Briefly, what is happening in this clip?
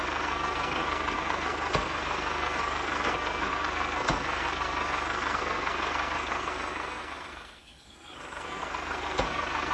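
A diesel engine running steadily.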